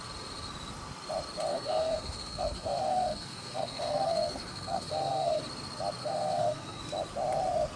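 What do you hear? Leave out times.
Spotted dove cooing.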